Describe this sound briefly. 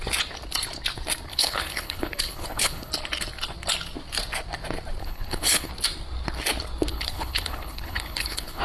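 A person biting and chewing pickled chicken feet, with many sharp, crunchy clicks at an irregular pace.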